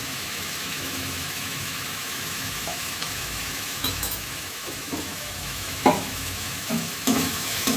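Mushroom and potato curry frying in a metal kadai with a steady sizzle while it is dry-fried (bhuna) in its spice paste. A metal spatula clicks and scrapes against the pan a few times in the second half as the curry is stirred.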